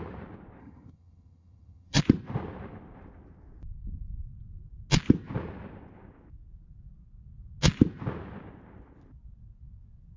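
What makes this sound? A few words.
rifle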